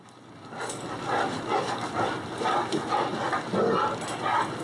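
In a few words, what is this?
dog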